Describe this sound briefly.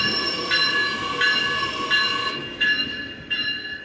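A Metra Electric bi-level electric commuter train pulling into a station.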